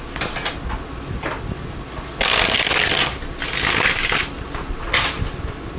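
A tarot deck being shuffled by hand: a few short card rustles, then a louder burst of shuffling about halfway through lasting about a second, followed by a second burst and a short one near the end.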